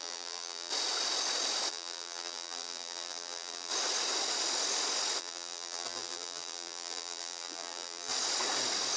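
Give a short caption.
Scattered rustling and crackling footsteps in grass and undergrowth.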